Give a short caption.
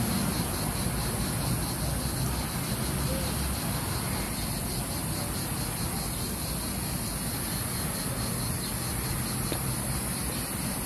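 Steady high-pitched insect chirring with a fast, even pulse, over a low rumble of wind or distant traffic.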